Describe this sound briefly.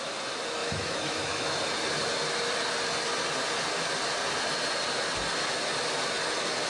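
Wet/dry shop vacuum running steadily with a constant motor whine as it sucks floodwater off a soaked floor.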